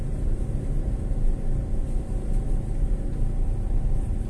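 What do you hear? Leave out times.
Car engine and road noise heard from inside the cabin as the car climbs a steep hill road: a steady low drone.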